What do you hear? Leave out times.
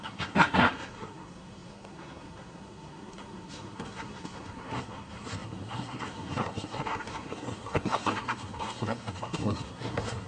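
Two dogs, a German Shepherd and a Brittany spaniel/cattle dog mix, play-fighting: panting and scuffling, with short sharp sounds now and then.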